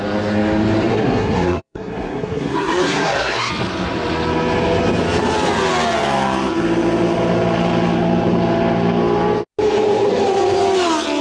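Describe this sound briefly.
Sport motorcycle engines running hard on a racetrack as bikes pass.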